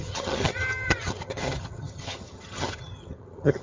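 A young girl's short, high-pitched wordless vocal sound, a squeal that rises and falls about a second in, over a low steady rumble.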